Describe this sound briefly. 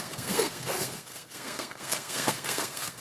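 A tent peg being hammered into stony ground.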